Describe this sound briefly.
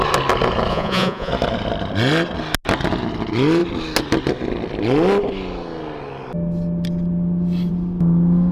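2020 Toyota Supra's turbocharged inline-six through a Fi valved exhaust, valves open, accelerating hard past the listener several times. The pitch rises through each gear, with sharp cracks among the revs.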